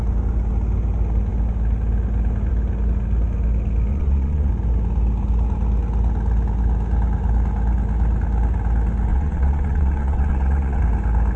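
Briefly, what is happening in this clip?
Engine running steadily with a low drone.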